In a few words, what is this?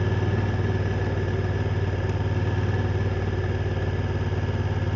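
motorcycle engine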